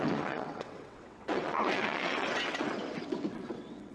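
Two crashes with shattering glass. The first comes right at the start and dies away within about a second; a louder one follows about one and a half seconds in and trails off over about two seconds.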